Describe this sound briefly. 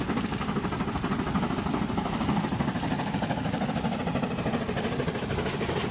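Steam train running along the line, the locomotive and wheels on the rails heard in several takes.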